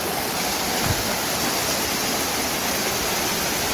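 Steady rush of a rocky mountain stream running over rapids, with a brief low thump about a second in.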